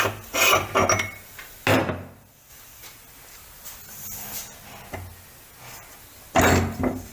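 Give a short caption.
Hand-cranked cast-metal meat grinder crushing coloured chalk.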